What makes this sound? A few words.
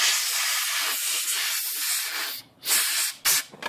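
air gun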